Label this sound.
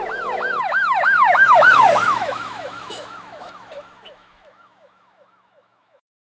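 siren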